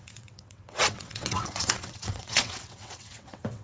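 Plastic shrink wrap being torn and crinkled off a sealed trading-card hobby box, in several short sharp rips.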